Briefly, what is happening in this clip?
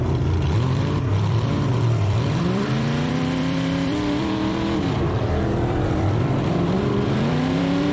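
Stripped-out stock pickup truck's engine revving up and falling back over and over, heard from inside the gutted cab as the truck is driven hard.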